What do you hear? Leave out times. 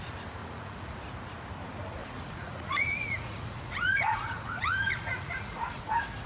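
Children's high-pitched squeals and shrieks: short rising-and-falling cries in two bursts.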